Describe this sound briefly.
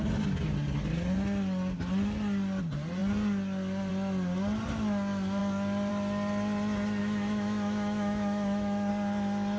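4x4 pickup truck's engine revving hard under load as it climbs a steep mud trench: held at high revs for long stretches, with repeated drops and surges in pitch.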